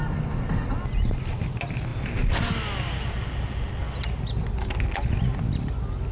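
A few sharp, separate clicks and knocks of fishing tackle and gear on a boat. About two seconds in there is a brief rushing whoosh. A low steady rumble runs underneath.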